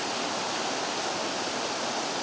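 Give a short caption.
The Vydra, a rocky mountain river, rushing steadily: an even, unbroken rush of water that holds the same level throughout.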